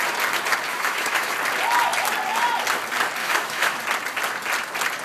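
A roomful of people applauding steadily, with one short wavering whoop from a single voice about two seconds in.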